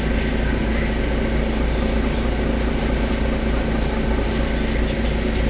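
Mercedes-Benz Citaro city bus's rear-mounted engine idling steadily at a standstill: an even low rumble with a steady hum.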